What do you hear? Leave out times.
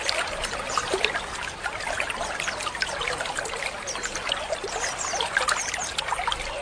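A colony of white-eyes (pleci) calling together: a dense, continuous chorus of overlapping short, high chirps and twitters.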